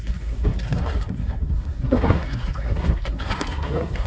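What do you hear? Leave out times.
Steady low wind rumble on the microphone and water lapping against the hull of a small inflatable boat, with scattered small knocks and clicks of fishing tackle.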